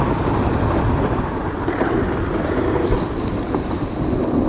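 Orange plastic sled sliding fast down a packed, grooved snow run: a steady, rough rumble and scrape of the hull on the snow. Short crackles of spray are heard about three seconds in, as snow is kicked up around the sled.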